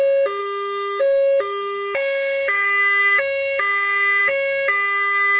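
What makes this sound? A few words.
fire truck siren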